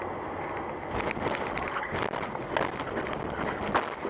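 Steady vehicle noise, then from about a second in a string of sharp knocks and cracks of a dash-cam vehicle hitting or being struck, the loudest near the end.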